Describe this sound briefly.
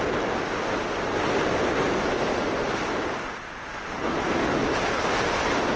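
Wind rushing over the microphone of a tiny keychain spy camera on a bicycle moving at speed.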